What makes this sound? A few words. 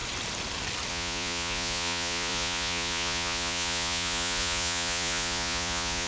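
creek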